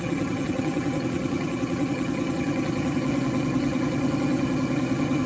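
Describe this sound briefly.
A 2013 Dodge Charger R/T's 5.7-litre Hemi V8 with its mufflers deleted, heard at the tailpipes. It idles steadily.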